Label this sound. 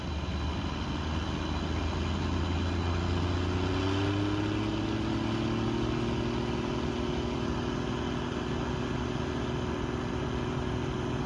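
combine harvester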